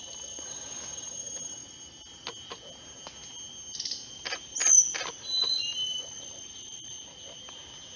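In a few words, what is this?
songbird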